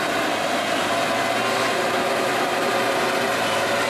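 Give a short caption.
JCB tracked excavator's diesel engine and hydraulics working steadily as the boom lowers and the bucket digs into the hillside earth.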